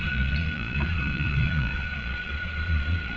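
Background noise of the recording during a pause: an uneven low rumble with a faint, steady high whine and light hiss.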